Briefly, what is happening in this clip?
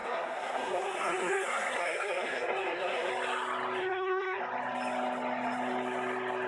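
A small RC hovercraft's electric lift-fan and thrust-propeller motors running, their tones stepping up and down in pitch as the throttle is changed.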